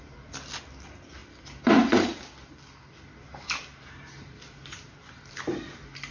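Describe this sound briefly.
Eating sounds from a person chewing a mouthful of rice and sambal: faint wet mouth clicks and smacks.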